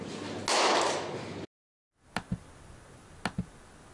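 A single loud, sharp hand clap about a second in, ringing away over about a second: the noise meant to set off the sound-triggered camera. A few faint clicks follow later.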